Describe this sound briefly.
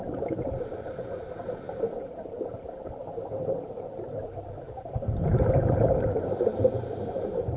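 Scuba breathing through a regulator, heard underwater.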